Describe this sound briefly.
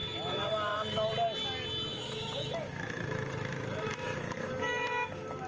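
Vehicle horns honking in passing street traffic.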